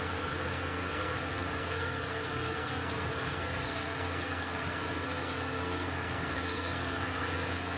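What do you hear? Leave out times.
A steady low mechanical hum with a few faint clicks over it.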